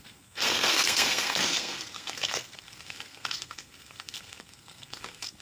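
A loud burst of crinkling rustle about half a second in, lasting about two seconds, then trailing off into scattered small crackles and clicks.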